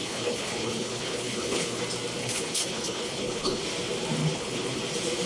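Steady electric hum in a small room, with one sharp click a little over two seconds in.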